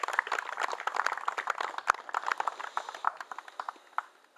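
A small group of people applauding, individual claps distinct, the clapping dying away about four seconds in.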